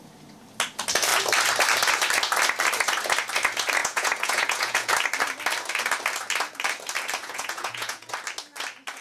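Audience applauding, breaking out suddenly about half a second in after a short lull, then thinning to scattered claps near the end.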